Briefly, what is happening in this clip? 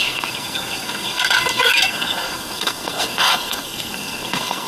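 Birds singing and calling, with a few sharp clinks of a spoon against a metal cook pot while pasta is stirred on a meths stove.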